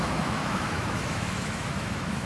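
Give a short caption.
Low, steady rumble of road traffic that slowly fades away.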